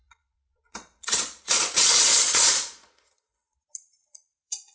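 Cordless driver with a 5/16 socket on an extension running in three short bursts, the last about a second long, tightening the plastic belt guard screws of a push mower. A few light clicks near the end.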